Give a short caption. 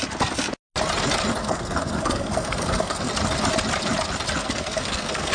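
Vintage stationary engines running, with rapid, evenly spaced knocks.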